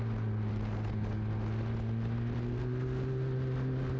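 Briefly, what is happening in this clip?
Arctic Cat 1100 Turbo snowmobile's turbocharged three-cylinder four-stroke engine running hard along a trail, heard from the rider's seat. Its pitch rises and falls with the throttle.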